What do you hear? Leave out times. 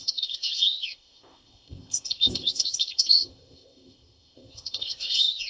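European goldfinch singing.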